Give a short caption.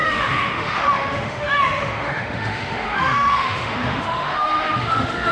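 Basketball bouncing on a hardwood gym floor during a game, with many voices calling out and chattering in a large hall.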